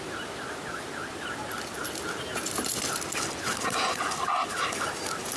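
Belgian Malinois close by giving a short whine near the end, amid clicks and knocks as it scrambles over the grass on its long line.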